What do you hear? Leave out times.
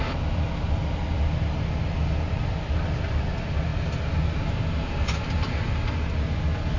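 Steady air-conditioning and fan noise in an Airbus A321 cockpit at the gate: a low rumble under a hiss.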